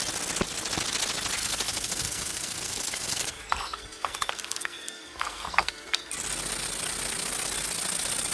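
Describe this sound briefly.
A yanagiba (single-bevel sashimi knife) blade being rubbed back and forth flat on a whetstone, polishing its back side.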